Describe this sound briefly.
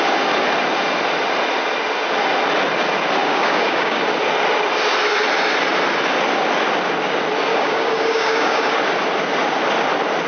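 Kintetsu 22000-series limited express train pulling out of an underground station and running off into the tunnel.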